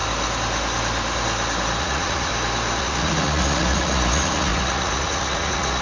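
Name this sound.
combine engine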